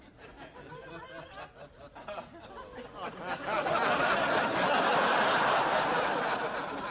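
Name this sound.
audience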